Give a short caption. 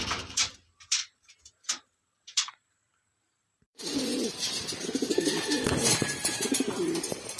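King pigeons cooing.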